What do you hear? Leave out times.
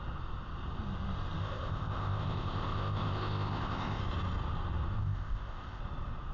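Honda Navi's small single-cylinder engine running at low road speed in traffic, with wind on the helmet camera's microphone.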